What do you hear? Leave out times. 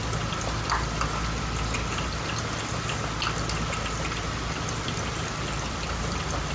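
Cat lapping water from a tall drinking tumbler: faint, irregular small wet clicks over a steady low hum.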